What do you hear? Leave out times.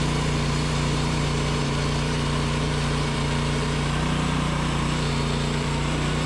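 Wood-Mizer LX55 band sawmill running steadily under load, its engine holding an even pitch as the band blade cuts lengthwise through a log.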